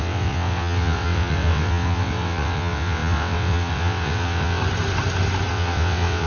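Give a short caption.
Komatsu D31P crawler bulldozer's diesel engine running steadily under load.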